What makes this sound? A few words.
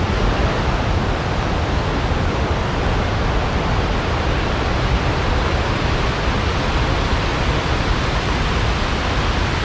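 river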